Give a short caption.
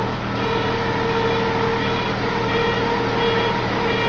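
Machine engine and hydraulics running steadily under load with a held whine while a Jewell hydraulic rotating brush grapple turns and works its jaws.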